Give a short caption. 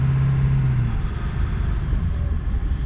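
Car engine and road rumble heard from inside the cabin while driving.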